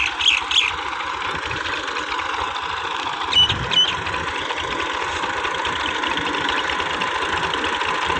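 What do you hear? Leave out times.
Massey Ferguson 240 tractor's three-cylinder diesel engine running under load while pulling a ridger, a steady drone that grows louder as the tractor comes closer.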